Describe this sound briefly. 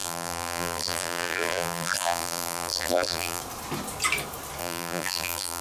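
Irregular drips, plinks and small plops of water in a cave pool, with a few brief clusters of splashing.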